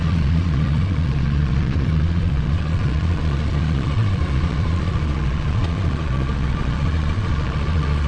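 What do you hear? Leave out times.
Motorcycle engine running steadily while riding.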